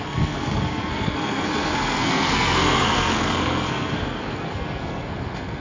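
A car driving past close by: tyre and engine noise rises to a peak about halfway through and then fades, over a low rumble of wind on the microphone.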